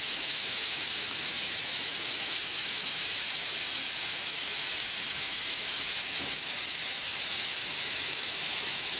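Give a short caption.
Bean sprouts, greens and beef sizzling steadily as they stir-fry on a hot pan.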